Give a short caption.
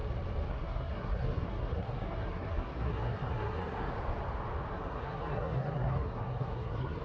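Steady wind rumble and road noise on a moving bicycle's microphone, over a constant hum of a few steady tones.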